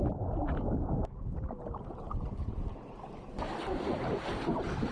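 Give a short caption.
Wind rushing over the microphone with water noise, as on a moving boat.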